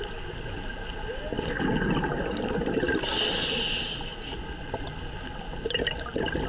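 Bottlenose dolphins whistling underwater: repeated high whistles that each sweep down and back up. A diver's scuba regulator sends out a rush of exhaled bubbles about one and a half seconds in.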